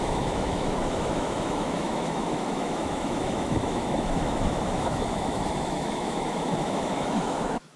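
Rushing white water of a shallow rocky cascade pouring over stones close by, loud and steady. It cuts off suddenly near the end.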